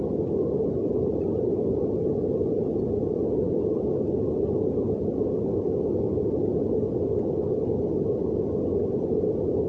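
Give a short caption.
Steady, muffled roar of heavy rain, even in level throughout.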